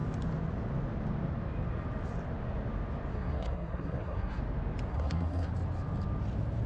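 Diesel semi-truck engine idling with a steady low rumble, with a few faint clicks over it.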